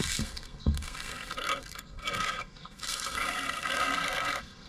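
A marker taped to a wooden board scraping and squeaking across the coated asphalt of a tennis court as the board is swung around a steel pin like a compass, with a couple of dull knocks about a second in.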